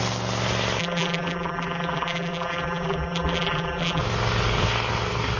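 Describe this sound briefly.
Traffic passing on a rain-wet highway: tyres hissing on the wet pavement under the drone of car and truck engines.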